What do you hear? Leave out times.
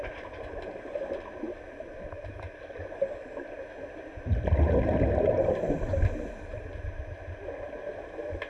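Scuba divers' exhaled bubbles from their regulators, heard underwater.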